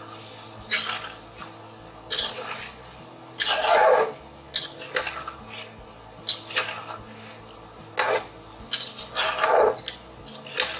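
Metal spatula clinking and scraping against a steel pot while stirring frying cauliflower and potato pieces: irregular sharp clinks, with two longer, louder scrapes.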